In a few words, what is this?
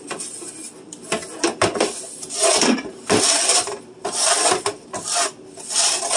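sponge scrubbing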